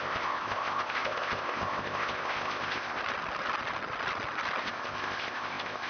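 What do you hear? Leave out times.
Small 150 cc motorcycle running at highway speed, with wind rushing over the microphone.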